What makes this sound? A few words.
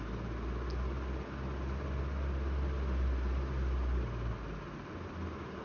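rumble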